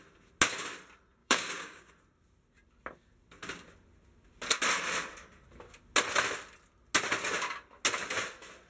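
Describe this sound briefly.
Sledgehammer repeatedly smashing an Apple G3 computer tower's metal case and circuit boards.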